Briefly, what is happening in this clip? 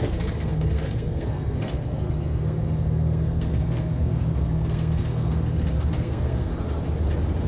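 Cabin sound of a New Flyer XDE40 hybrid diesel-electric bus pulling away from a stop and driving on: a steady low drone from the drivetrain and road.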